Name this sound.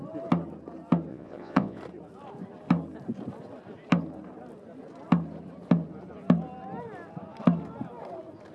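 drum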